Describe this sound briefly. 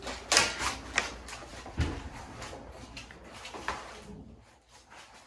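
Scattered knocks, scrapes and rustles of puppies being handled on an exam table.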